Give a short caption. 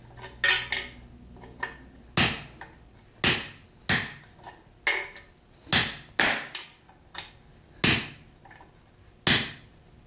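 Hammer blows on steel rod, pounding each rod down into a hole in a clamped wooden block over an anvil to bend it into a prong. There are about ten sharp, ringing strikes at uneven intervals, with light metal clatter between them.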